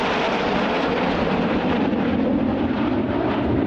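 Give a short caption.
A formation of Red Arrows BAE Hawk T1 jets flying past overhead.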